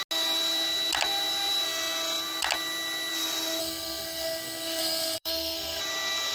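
CNC wood router spindles running with a steady whine while carving. This is broken twice by a loud double mouse click, about a second in and again near the three-second mark.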